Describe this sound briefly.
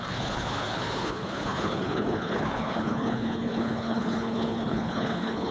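Steady highway traffic noise.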